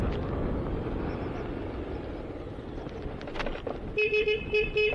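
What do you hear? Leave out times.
Motorcycle horn beeping.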